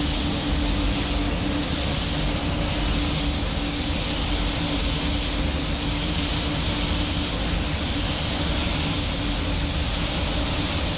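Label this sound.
spray gun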